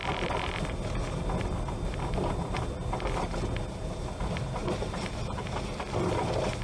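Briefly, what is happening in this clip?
Bicycle riding along a rutted dirt road: a steady rumble and rattle from the ride, with wind on the microphone.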